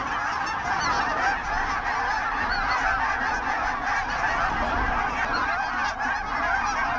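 A large flock of snow geese calling overhead: a dense, steady din of many overlapping goose calls.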